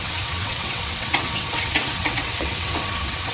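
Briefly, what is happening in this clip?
Peeled, hollowed-out potatoes deep-frying in a pot of hot oil: a steady sizzle with a few sharp clicks here and there.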